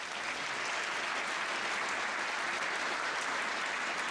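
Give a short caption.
Audience applauding.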